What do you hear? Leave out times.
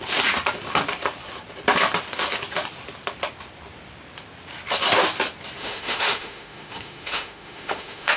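Plastic packaging crinkling and crackling in the hands as a Hot Wheels die-cast car is unwrapped, in irregular spells with quiet gaps.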